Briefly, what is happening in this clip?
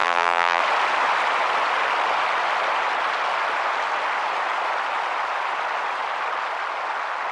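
A steady wash of hiss-like noise fading slowly, the closing tail of a dark progressive house track after its last beats have stopped.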